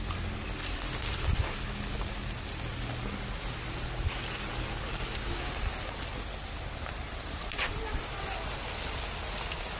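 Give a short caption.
Pakoras deep-frying in hot oil in a kadhai: a steady sizzle with small crackles.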